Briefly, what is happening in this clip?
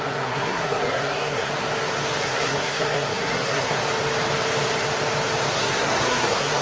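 Claas Lexion 760 combine harvester running under load as it cuts and threshes barley: a steady heavy engine drone with a constant whine.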